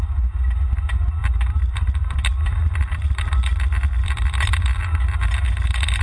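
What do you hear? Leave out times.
Golf cart driving, heard from a camera mounted on the cart: a loud, steady low rumble with constant rattling and clicking from the cart as it rolls over the pavement.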